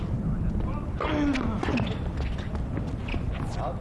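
Tennis ball struck hard by a racket with a short grunt from the player about a second in, followed by more sharp ball impacts; the loudest comes just under two seconds in. Faint voices are heard in the background.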